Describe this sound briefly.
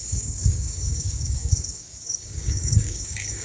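Night insects, crickets, chirping faintly in a steady, high-pitched pulsing trill, over a low, uneven rumble.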